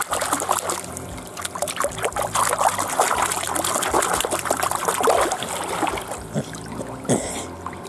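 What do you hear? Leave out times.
Pool water splashing and trickling around a dog as it paddles, with a steady run of small splashes and drips close by.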